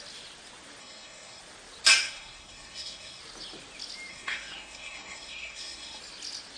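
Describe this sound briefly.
Many small birds chirping and twittering throughout, over a faint outdoor background hiss.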